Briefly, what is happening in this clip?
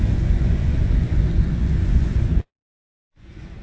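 Steady loud rumble with water sloshing, heard from inside a vehicle rolling through shallow floodwater on a warehouse floor.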